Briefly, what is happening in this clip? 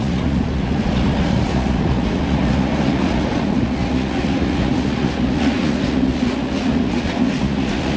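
Freight wagons rolling past.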